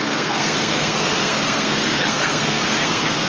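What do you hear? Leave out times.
Steady hiss of fountain water running.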